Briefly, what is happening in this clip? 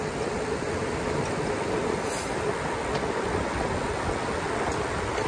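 Steady rush of wind on the microphone and tyre noise on asphalt as an e-bike coasts fast downhill.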